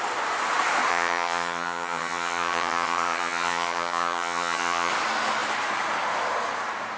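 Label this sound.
road traffic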